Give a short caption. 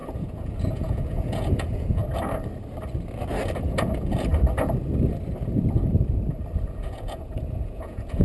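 Wind and water rushing past a sailboat's deck as a steady low rumble, with irregular clicks, knocks and rattles of sailcloth and rigging as the headsail is hauled down out of the roller-furler foil.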